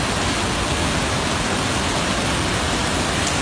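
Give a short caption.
Steady, unbroken hiss of falling water from heavy rain and the waterfalls pouring down the cliffs.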